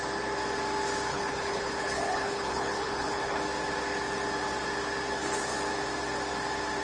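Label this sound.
fire engine machinery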